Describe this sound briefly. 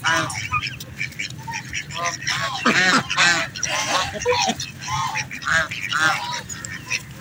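A flock of domestic mallard-type ducks calling, many short quacks and chattering calls overlapping.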